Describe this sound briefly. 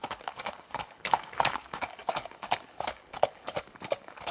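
Hoofbeats of a Missouri Fox Trotter filly under saddle on hard-packed dirt.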